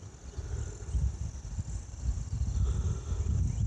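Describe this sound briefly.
Crickets in the field trilling steadily, a continuous high chorus.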